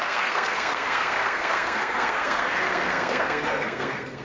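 An audience applauding, many hands clapping at once; the applause dies away about four seconds in.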